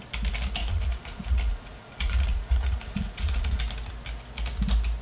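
Typing on a computer keyboard: an uneven run of key clicks over dull low thuds from the desk, with one sharper, louder click near the end.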